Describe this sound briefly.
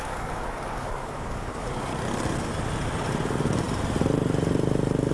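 Motorcycle engine running under way, mixed with wind noise on the microphone.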